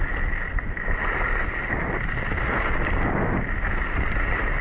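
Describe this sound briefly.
Skis sliding and scraping over packed snow during a downhill run, swelling and fading with the turns, with wind rushing over a helmet-mounted camera's microphone.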